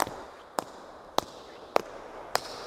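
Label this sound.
ticking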